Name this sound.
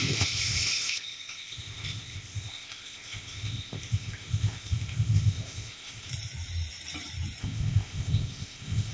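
frying food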